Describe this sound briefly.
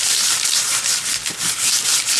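A paint-stained paper towel rubbed over a painted work surface to wipe it clean.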